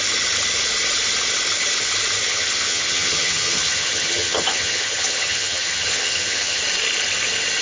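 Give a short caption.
Bathroom tap running into a sink that is filling with water: a steady hiss of pouring water.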